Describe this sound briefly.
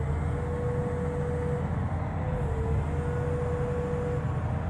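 Komatsu PC400-8 excavator's six-cylinder diesel engine running, with a steady whine over it that dips in pitch several times as the arm and bucket are worked. A few sharp knocks.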